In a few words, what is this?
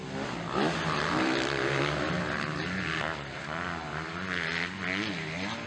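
motocross bike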